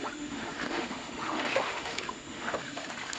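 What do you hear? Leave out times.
Legs wading through shallow, muddy paddy water, sloshing and splashing irregularly with each stride.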